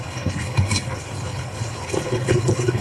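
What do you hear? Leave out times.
Scattered light knocks and scrapes in a wet stainless steel sink as vegetable peelings and a peeled piece of ginger are handled and scooped up, with small drips of water.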